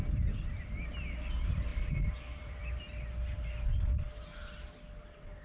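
Outdoor village ambience: small birds chirping faintly, with intermittent low rumbles about one and a half and three and a half seconds in.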